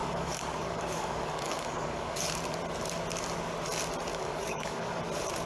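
Work boots trampling dry straw and dead grass down inside a wire compost ring: short crunching rustles, about one a second, at uneven intervals. Under them runs the steady hum of a greenhouse exhaust fan.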